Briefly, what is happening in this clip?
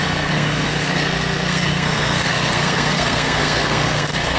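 REDVERG RD-SB60/950BS-E two-stage snowblower's small gasoline engine running steadily under load.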